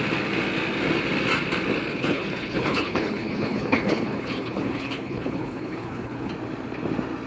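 Valtra tractor's diesel engine running steadily under heavy load as it pulls a deep cultivator through the soil, with sharp knocks every so often.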